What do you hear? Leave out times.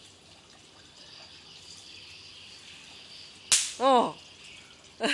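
Two sharp cracks of bang snaps (snap pops) bursting on asphalt.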